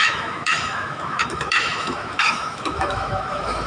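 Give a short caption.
Metal spoon and fork clinking and scraping against plates and a small bowl during a meal: about a dozen sharp, irregular taps over a steady hum.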